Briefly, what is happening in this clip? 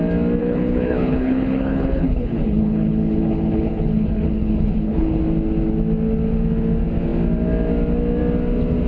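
Car engine heard from inside the cabin at speed on a track, over steady road rumble.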